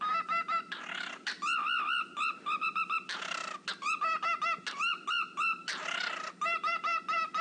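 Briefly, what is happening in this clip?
Cockatiel making a dubstep-like vocal imitation.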